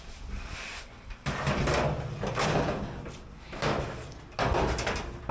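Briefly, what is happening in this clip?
Steel dryer drum handled and set into the dryer cabinet.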